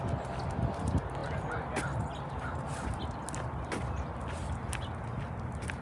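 Footsteps walking on an asphalt path, with a steady low rumble on the microphone.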